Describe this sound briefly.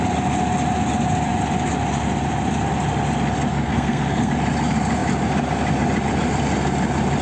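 Self-propelled combine harvester running as it cuts and threshes rice: a loud, steady engine and machinery drone with a continuous whine over it.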